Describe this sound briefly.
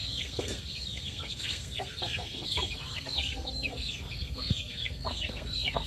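A flock of chickens: a continuous chorus of high, short, falling peeps from young chicks, with occasional lower hen clucks.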